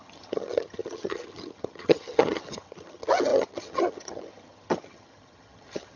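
A zipper on a soft equipment bag being pulled, among the clicks and knocks of test gear being handled and set down.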